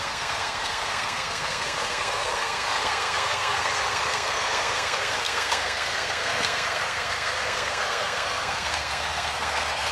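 Battery-powered Plarail toy train, a Percy engine pulling zoo wagons, running on plastic track: its small motor and gears whirring and its wheels rattling, a steady sound.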